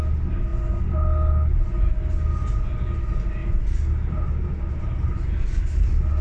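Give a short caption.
Inside a 2006 New Flyer D40LFR diesel city bus under way: a steady low engine rumble with a whine over it that fades in and out several times.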